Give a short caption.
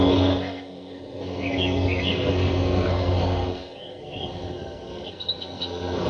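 Small birds singing and chirping, many short rising and falling notes.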